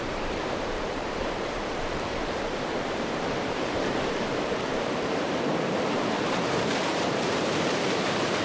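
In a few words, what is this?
ocean waves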